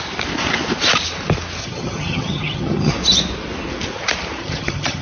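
A few sharp clicks and taps from a handheld phone being carried and moved about while walking, over a faint outdoor background.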